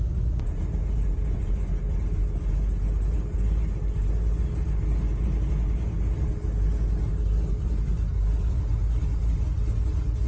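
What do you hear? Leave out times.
Chevrolet Nova's cammed engine running well at a slow cruise, a steady low rumble heard from inside the car's cabin.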